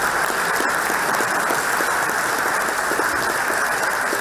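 Large audience applauding steadily, a dense crackle of many hands clapping.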